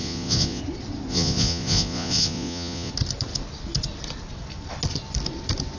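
Computer keyboard being typed on: irregular single keystrokes and quick runs of two or three clicks, with short pauses between.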